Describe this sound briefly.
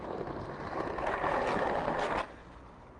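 Skateboard wheels rolling over concrete paving slabs, a steady rumble with sharp clicks as they cross the slab joints.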